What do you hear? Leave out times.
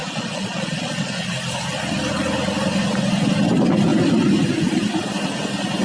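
Rushing white water of a fast river churning through a weir, heard as a steady rush.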